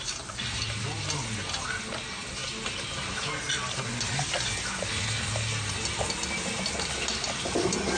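A Great Pyrenees eating from a stainless steel bowl: steady crunching and chewing, with many sharp clicks and scrapes of food and teeth against the metal.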